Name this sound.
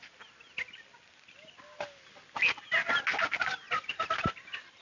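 chicken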